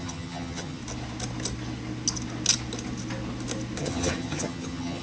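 Steady low hum with a handful of faint, scattered clicks and ticks: small handling sounds as copper desoldering braid is pressed and slid against a circuit-board joint with a soldering iron.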